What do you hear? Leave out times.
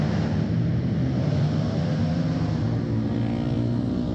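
Several racing ATVs (sport quads) running laps on a dirt track. The engines rev up and down over and over as the riders back off into the turns and accelerate out of them.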